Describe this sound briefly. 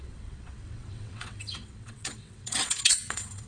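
Small metallic clicks and clinks of a hex key working the bolt on a motorcycle muffler's hanger bracket and of the stainless muffler being handled.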